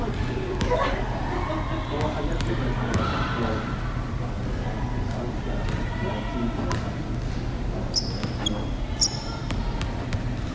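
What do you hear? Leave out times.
A basketball bouncing and being caught on a hardwood gym floor, in scattered single knocks, over a steady low hum.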